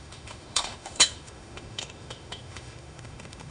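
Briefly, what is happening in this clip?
Scattered sharp clinks and taps of a black metal kettle and cup being handled at a campfire while tea is poured.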